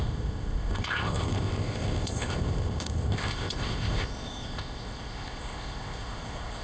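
Lumps of charcoal clinking and knocking as they are dropped into a small metal stove on a burning wood fire: a handful of sharp clinks over a low, steady rush, the last of them about three and a half seconds in.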